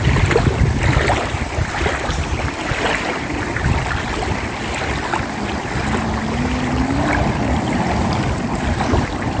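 Wind rumbling on the microphone, loudest in a gust at the start, over small waves lapping against a stony lake shore.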